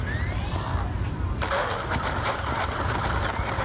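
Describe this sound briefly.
Electric RC airplane's motor and propeller whirring as it flies low past, over a steady low rumble of wind on the microphone.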